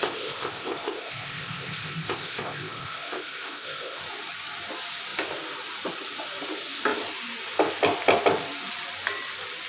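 Raw banana pieces sizzling in hot oil and spices in a non-stick frying pan while being stirred: a steady hiss with scattered knocks and scrapes of the stirring utensil against the pan, a quick cluster of them about eight seconds in.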